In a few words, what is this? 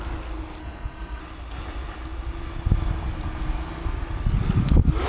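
snowmobile engine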